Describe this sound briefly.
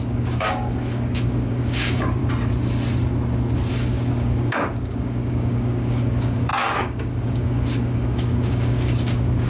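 Vacuum cleaner running with a steady hum while its hose wand knocks and scrapes along wooden shelf boards.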